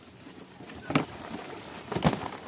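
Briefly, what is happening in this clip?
Leafy Madre de Agua branches rustling as they are pushed into a wire rabbit cage, with a few sharp knocks against the cage.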